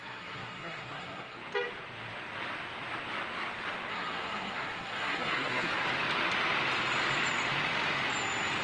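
Jetbus 3+ tourist coach driving slowly past close by, its diesel engine running with a steady low hum that grows louder about halfway through as it passes. A short sharp blip sounds about one and a half seconds in.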